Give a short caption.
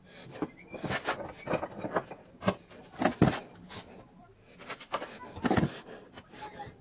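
Irregular knocks, taps and short scrapes of wooden boards and hand tools being handled and set down on a wooden workbench.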